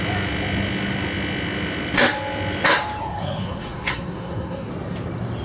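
Microwave oven transformer humming under load as it overvolts an opened CFL. About two seconds in come two sharp clicks a little over half a second apart, then a fainter click, and the hum falls away as the current stops.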